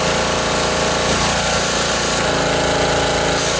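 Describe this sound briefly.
Subaru EA190V single-cylinder engine on a pressure washer running steadily, its note shifting several times as the pump is loaded and unloaded.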